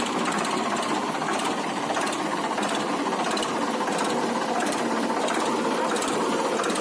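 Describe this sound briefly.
Ford 3600 tractor's three-cylinder engine idling with a steady, rapid clatter.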